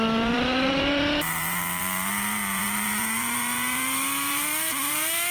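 Small glow-fuel nitro engine of a radio-controlled truck running at high revs, its pitch climbing steadily. About a second in, the sound cuts to another run of the engine, whose pitch again rises slowly for several seconds.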